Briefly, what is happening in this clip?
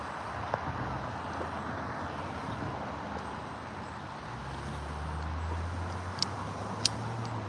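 Car on the road: tyre and engine noise.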